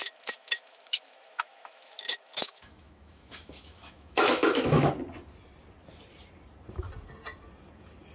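Loose steel bolts from an engine's timing cover clinking against each other in a hand: a quick, irregular run of sharp metallic clinks. About four and a half seconds in comes a louder, brief rattle, and near the end a few faint knocks as the cover is worked free.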